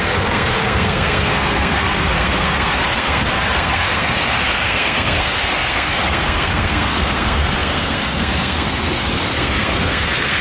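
Heavy rain pouring down in a loud, steady hiss, with a low rumble underneath. It starts abruptly.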